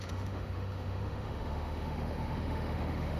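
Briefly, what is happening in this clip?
JCB 3DX backhoe loader's diesel engine running under load as the front loader works.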